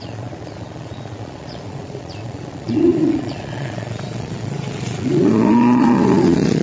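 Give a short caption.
Tiger-like roars.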